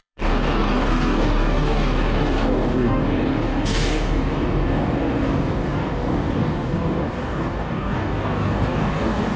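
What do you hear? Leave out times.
Road traffic passing close by: a pickup, a concrete mixer truck and a van drive past with steady engine and tyre noise.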